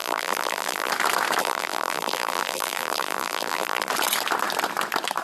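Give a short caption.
A small crowd applauding.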